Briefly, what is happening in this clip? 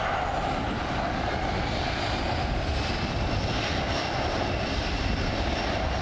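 Boeing 737-500's CFM56-3 turbofan engines spooling up for takeoff.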